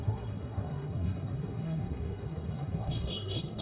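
Street traffic: a low engine rumble and voices, then a vehicle horn beeping in several short, high-pitched toots about three seconds in, with one more near the end.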